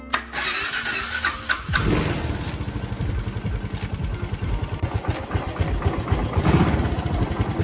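Suzuki Savage LS650's single-cylinder engine cranked on the electric starter with the choke on; about one and a half seconds in, it catches and runs with loud, even firing pulses, briefly louder near the end.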